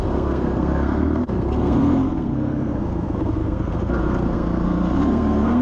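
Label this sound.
dirt bike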